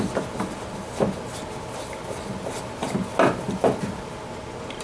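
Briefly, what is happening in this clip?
Phillips screwdriver and hands working the metal parts of a pinball flipper assembly: scattered faint clicks and taps.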